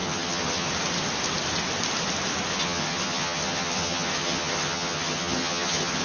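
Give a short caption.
Steady rain falling, an even hiss with scattered ticks of individual drops.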